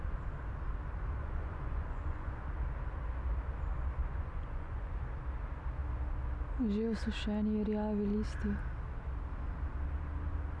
brittle pier, Melje, river Drava areas, Maribor - words, crows and yellow poplar leaves on still water